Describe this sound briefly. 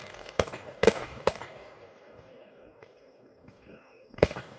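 Consumer fireworks going off in rapid series.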